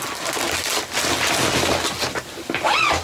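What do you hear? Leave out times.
Plastic packaging and project bags rustling and crinkling as they are handled.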